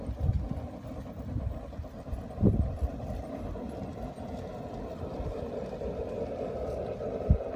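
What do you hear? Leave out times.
Model Mallet locomotive on a garden railway pushing a snowplow along snowy track.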